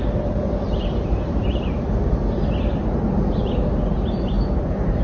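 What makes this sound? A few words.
bird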